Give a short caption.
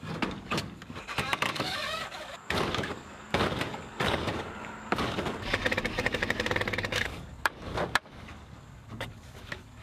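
A hammer knocking apart the wooden frame of a nesting box: a string of sharp knocks on wood.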